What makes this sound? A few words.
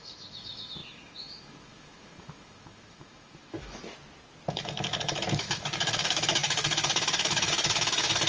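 toy steam engine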